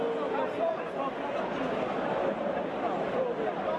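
Football stadium crowd in the stands: a steady, dense babble of many voices talking and calling out at once.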